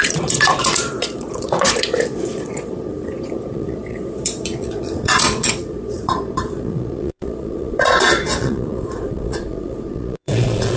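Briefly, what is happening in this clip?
Whole poached chicken handled with wooden chopsticks in a stainless steel pot of liquid: water sloshing and dripping, with sharp clinks against the pot.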